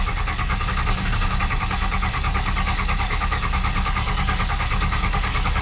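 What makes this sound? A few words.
diesel engine starter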